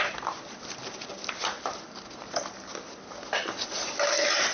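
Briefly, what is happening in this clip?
Hands handling a nylon chest rig and an AK magazine in its elastic-retention pouch: scattered fabric rustles, scrapes and small clicks.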